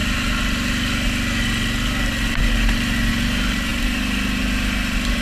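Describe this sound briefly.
CFMoto Terralander 800 ATV's V-twin engine running as it rides along.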